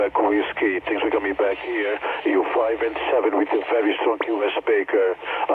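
An on-air voice received on a 10-metre single-sideband contact, played through a President Washington 10/12 m transceiver's speaker. It talks without a break and sounds thin and narrow, with no deep bass or bright top, as radio speech does.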